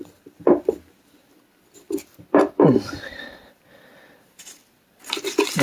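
A few short knocks and light clatter of things being handled on a wooden tabletop, one about a second in and a louder pair just past the halfway mark.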